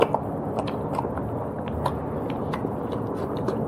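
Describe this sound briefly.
A person chewing and eating food close to the microphone, with irregular small wet clicks and smacks.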